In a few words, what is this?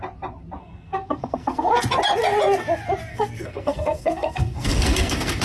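rooster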